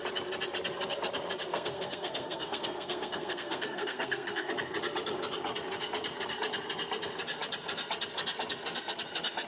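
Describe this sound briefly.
Live steam mill engine (box bed type, 3-inch bore by 4-inch stroke) running steadily on steam, its exhaust chuffing in fast, even beats.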